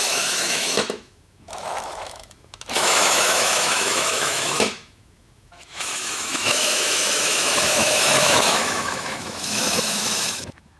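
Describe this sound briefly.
Hard plastic toy vehicles and garage pieces clattering and knocking as they are handled, in short scattered clicks with brief silent gaps.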